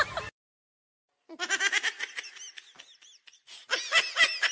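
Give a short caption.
High-pitched laughter in quick repeated giggles.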